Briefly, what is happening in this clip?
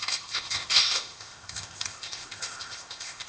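Small metallic clinks and clicks as a nut is threaded by hand onto an air-fill Schrader valve fitting, with a washer, through a hole in the truck's rear frame by the hitch.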